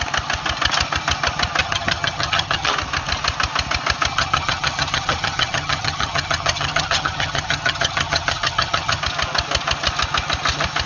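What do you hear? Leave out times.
Kubota ZT 155 DI single-cylinder diesel walking tractor running under load as it pulls a plough through sandy soil.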